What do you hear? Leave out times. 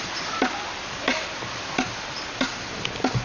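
A hand carving blade chopping into a block of light, soft wood being shaped into a fishing float.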